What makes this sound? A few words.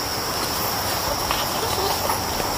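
insects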